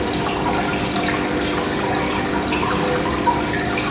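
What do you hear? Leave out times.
Aquarium water bubbling and trickling steadily, with small drips and splashes, from an air line's bubbles breaking at the surface of the tank. A faint steady hum runs underneath.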